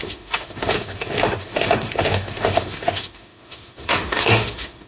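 Light metallic clicks and clinks as an air impact wrench's socket is worked onto the flywheel puller's centre bolt. Just before the end, the impact wrench starts hammering in a loud burst to drive the puller and pop the outboard's flywheel.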